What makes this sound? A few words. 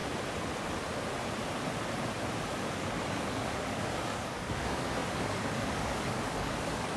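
creek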